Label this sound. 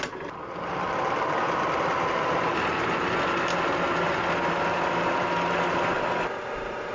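film projector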